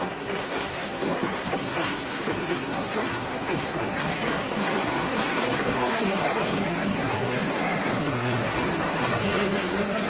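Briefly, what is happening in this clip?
Train wheels clattering over the rail joints in a loud, steady rush of track noise.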